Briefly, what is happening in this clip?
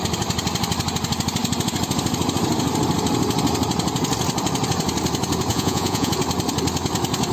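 Diesel engines of a Mahindra Arjun and an Eicher tractor running hard under load as the two tractors pull against each other in a tug-of-war.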